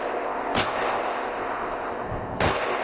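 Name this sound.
pistol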